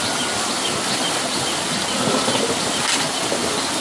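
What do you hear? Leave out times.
Outdoor rural ambience.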